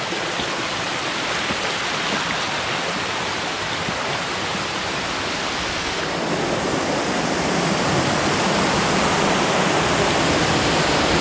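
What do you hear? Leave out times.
Water rushing down the cascades of a small rocky creek.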